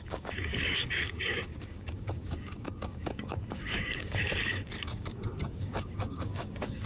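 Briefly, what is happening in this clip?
Fingers scraping and brushing through dry, gravelly dirt in three short scratchy bouts, with small stones clicking and trickling in between.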